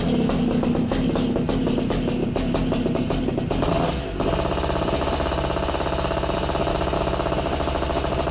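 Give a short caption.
Air Conception Tornado 280 paramotor's two-stroke engine and propeller running steadily at part throttle while a new engine is warmed up for break-in.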